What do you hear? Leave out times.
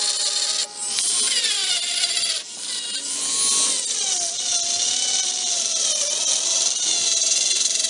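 Dremel rotary tool running at high speed as a small abrasive wheel grinds the surface of a bronze casting held in a vise, its whine wavering in pitch as the bit bears on the metal.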